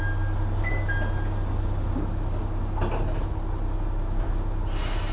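Kanto Railway KiHa 5000 diesel railcar standing with its engine idling as a steady low drone. A two-note falling door chime sounds twice, a second apart, the sliding doors close with a clatter about two and a half seconds in, and a hiss of air starts near the end.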